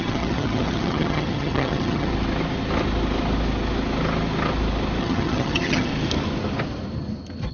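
Safari game-drive vehicle's engine running steadily as it creeps forward, dying away near the end.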